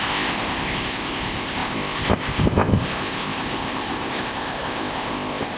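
Heavy surf breaking on a rough, stormy sea, mixed with strong wind buffeting the microphone, a steady noise throughout with a couple of stronger buffets a little past the middle.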